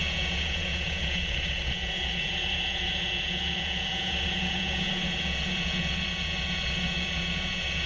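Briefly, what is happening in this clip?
John Deere 1025R subcompact tractor's three-cylinder diesel engine running steadily under load, driving its 47-inch front-mount snowblower as it throws snow, with a steady high whine over the engine note.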